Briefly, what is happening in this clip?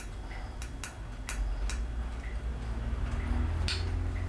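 Serrated knife sawing sideways through a soft sponge cake on a wire cooling rack: a low rubbing rumble with irregular light metallic clicks.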